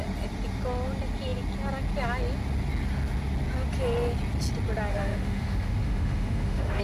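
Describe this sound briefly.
Steady low road and engine rumble inside a moving car's cabin.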